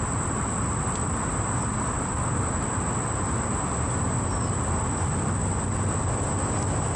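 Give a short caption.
Insects calling in one steady, unbroken high-pitched drone, over a steady low rumbling hiss of outdoor background noise.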